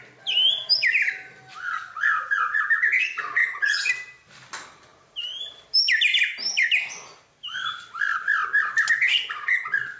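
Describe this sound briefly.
Caged white-rumped shamas singing loudly: varied whistled phrases with glides, trills and fast runs of repeated notes, phrase after phrase with short gaps.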